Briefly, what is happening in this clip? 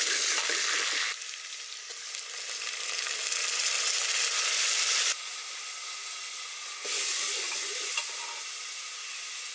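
Food sizzling as it fries in hot oil in a cooking pan: a steady, dense hiss that abruptly gets louder and softer several times.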